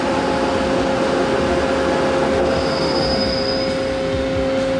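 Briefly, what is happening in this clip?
Mori Seiki SL-65B CNC lathe running with its geared-head spindle turning the 21-inch three-jaw hydraulic chuck: a steady mechanical whine made of several held tones.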